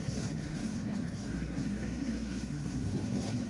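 A motor running steadily, giving a low even hum.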